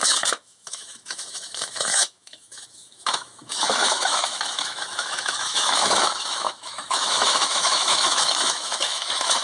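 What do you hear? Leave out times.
Thin cardboard boxes being torn apart by hand: repeated ripping of brown cardboard and white paperboard, in uneven bursts with short pauses between tears.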